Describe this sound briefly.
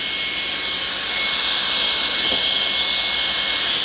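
Sliding table saw running with a steady high whine while its blade rips a beech plank into strips, the cutting noise swelling and easing as the board is pushed through.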